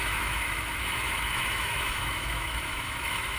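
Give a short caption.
Yamaha dirt bike engine running under way on a dirt track, heard from a helmet camera with wind noise.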